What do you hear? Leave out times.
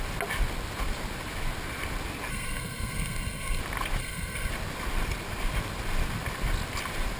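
Footsteps and rustling of people walking along a woodland path carrying a long wooden frame, with a few sharp knocks.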